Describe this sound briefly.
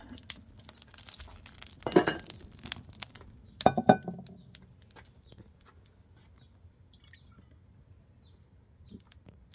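Kitchen work sounds: scattered clinks and knocks of dishes and utensils.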